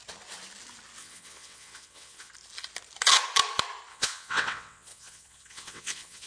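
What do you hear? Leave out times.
Black plastic bag crinkling and rustling as it is folded and pressed around a parcel.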